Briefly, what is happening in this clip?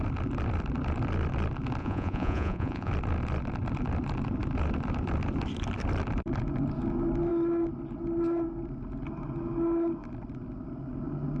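Onboard ride noise from a moving bike.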